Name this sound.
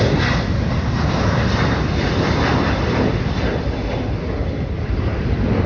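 jet airliner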